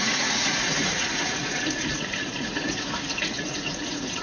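RV toilet flushing on city water pressure: water rushes into the bowl and down the open ball-valve drain, rinsing out the pink RV antifreeze. The rush is loudest at first and tapers off gradually.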